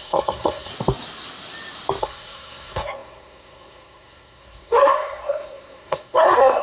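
Steady high-pitched insect chorus, with a dog barking twice, about four and a half and six seconds in.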